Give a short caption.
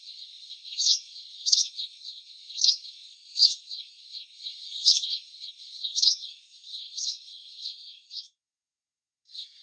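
House sparrows chirping.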